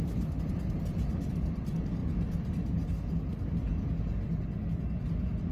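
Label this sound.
train horn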